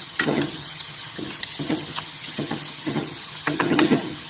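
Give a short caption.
Chopped onions and curry leaves sizzling in hot oil in a kadai while a spatula stirs and scrapes through them, mixing in turmeric: a steady frying hiss with scattered scraping strokes.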